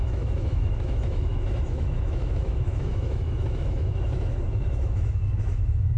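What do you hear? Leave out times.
Container freight train passing close by over a level crossing. The wagons' wheels clatter on the rails over a loud, steady rumble.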